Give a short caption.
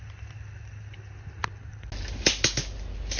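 A small alcohol stove burning with a steady soft hiss under a mess tin, with faint bird chirps.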